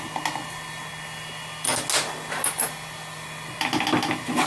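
Power button on a 3D-printed plastic case pressed by a finger, clicking in a few short groups of sharp clicks. The button clicks freely because the small printed tab that held it has been cut away.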